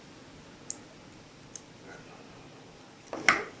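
Small magnetic spheres clicking faintly as they snap together between the fingers: a few light clicks, with a slightly louder one about three and a half seconds in.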